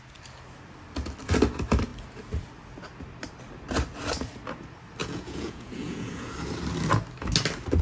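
Scattered light clicks, taps and scrapes of hands handling a cardboard shipping box while a utility knife cuts along the packing tape.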